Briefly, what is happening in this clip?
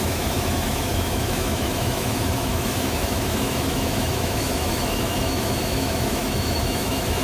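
Inside the cockpit of an F-15 Eagle fighter jet: its twin turbofan engines and the rushing air give a loud, steady drone with a deep hum, through final approach and the landing rollout.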